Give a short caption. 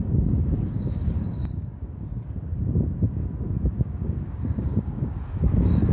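Wind rumbling and buffeting on the microphone in uneven gusts, with a few faint, short high bird chirps.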